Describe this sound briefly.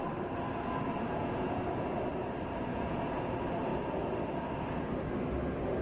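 Taipei Metro train running, heard from inside the passenger car: steady wheel-on-rail rumble and running noise.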